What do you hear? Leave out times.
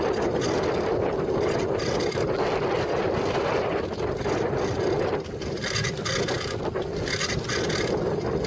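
Ride noise from a bicycle-mounted camera rolling over hard, dusty ground: wind buffeting the microphone, with a steady rumble and rattling clicks.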